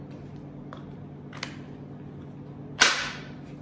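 Plastic legs of an OXO 2-in-1 go potty being folded flat: two light clicks, then one sharp plastic snap about three seconds in as a leg locks into place.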